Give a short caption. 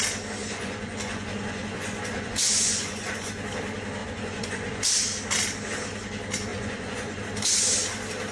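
Pneumatic cylinders of a homemade retractable landing gear cycling the wheels.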